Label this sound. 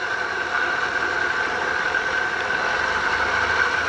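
motorcycle engine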